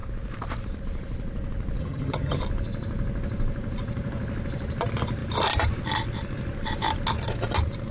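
A metal wok being set and shifted on stones, giving a few short clanks and knocks about halfway through and one more near the end. Behind it, a steady low outdoor hum and faint high chirps from small animals.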